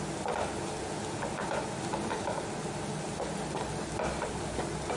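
Wooden spatula stirring diced potatoes in a nonstick frying pan: irregular soft knocks and scrapes against the pan, a dozen or so, over a steady background.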